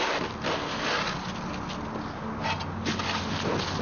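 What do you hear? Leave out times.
A shovel chopping into crusted old snow and ice clumps and scraping through them, in a string of irregular strikes and scrapes.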